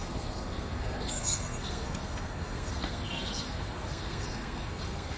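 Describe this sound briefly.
Outdoor ambience: a steady background hiss with a few short bird chirps scattered through it.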